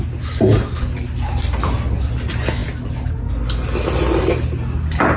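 Eating sounds: hands working dhido and soup on steel plates, with a slurp from a soup bowl past the middle and two sharp knocks of dishes, about half a second in and near the end, over a low steady hum.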